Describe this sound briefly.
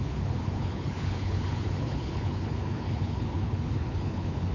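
Diesel-hauled passenger train standing at the platform with its engines running.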